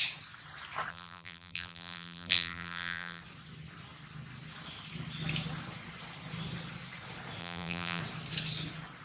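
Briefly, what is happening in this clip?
A steady, high-pitched chorus of insects shrilling without a break, with a few short sharp clicks over it.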